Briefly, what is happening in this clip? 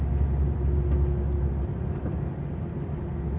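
Volvo FH log truck on the move: a steady low engine drone with road noise and a constant hum.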